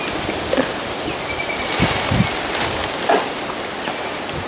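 Light knocks from the loose wooden planks of a rickety footbridge under footsteps, one sharper knock a little past three seconds in, over a steady faint high hiss of outdoor ambience.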